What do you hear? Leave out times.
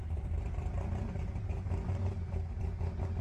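Car engine idling with a steady low hum.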